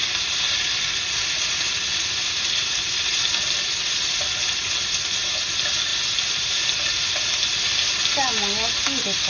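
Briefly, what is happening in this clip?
Thin-sliced pork sizzling steadily in a hot frying pan as the slices are spread and turned, with a few light clicks.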